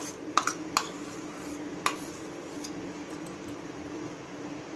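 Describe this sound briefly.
Light, scattered clinks of a bowl or utensil against a steel bowl as whipped cream is scraped into mango purée, over a faint steady hum.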